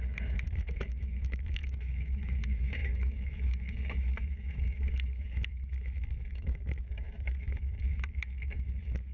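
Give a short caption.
Mountain bike riding fast down a dirt singletrack, with heavy wind rumble on the handlebar camera's microphone and frequent rattles and clacks as the bike runs over roots and bumps.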